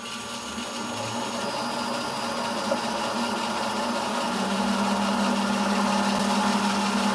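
Bridgeport milling machine's spindle motor running on a TECO L510 variable frequency drive, a steady machine hum that grows louder as the speed knob is turned up, with a deeper hum joining about four and a half seconds in.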